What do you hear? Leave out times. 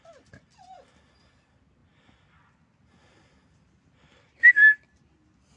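Dog whining.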